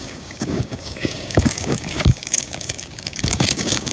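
Hands squeezing and pressing slime studded with metallic foil confetti: irregular crinkling and crackling, with one sharper, louder crackle a little past halfway.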